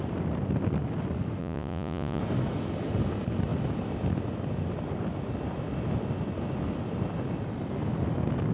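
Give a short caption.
Wind buffeting the microphone on a moving motorcycle: a loud, steady rush of noise.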